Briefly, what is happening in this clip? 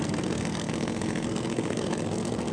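Top Sportsman drag racing engines, V8s, running with a choppy, lumpy idle.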